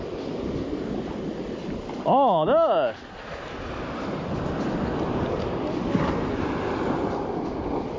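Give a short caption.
Surf breaking and washing up the sand in repeated swells, with wind rumbling on the microphone.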